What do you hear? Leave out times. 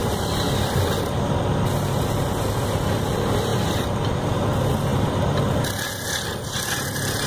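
Wood lathe running steadily while a hand-held turning tool scrapes and cuts the spinning wooden sofa leg.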